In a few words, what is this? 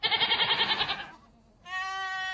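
goat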